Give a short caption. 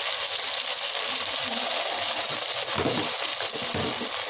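Brinjal (eggplant) pieces with tomato and onion sizzling steadily in hot oil in a pressure cooker pan, sautéing.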